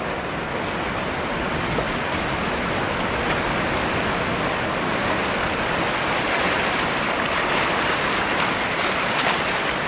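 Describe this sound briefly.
Small waves washing in shallow surf, with wind.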